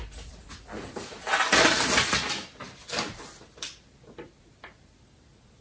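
Packing material and a paper note being handled: a rustle about one and a half seconds in, then a few light clicks and taps that die away.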